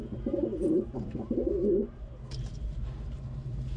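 Domestic pigeon cooing: two low, warbling coo phrases in the first two seconds, over a steady low background hum.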